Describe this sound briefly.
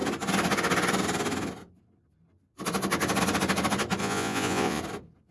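Rapid metal hammering on the steel door sill.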